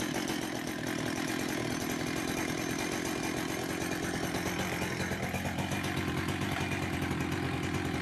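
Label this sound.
chainsaw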